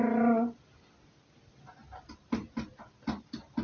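A voice holds one steady note that stops under a second in; about two seconds in, a spoon starts scraping through cake batter in a plastic mixing bowl in short strokes, about four a second.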